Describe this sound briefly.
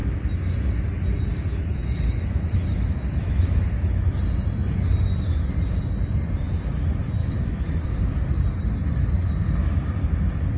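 BNSF freight train's flatcars rolling past: a steady rumble of wheels on rail.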